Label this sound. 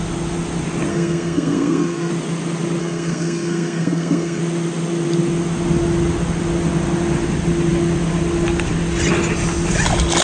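fish splashing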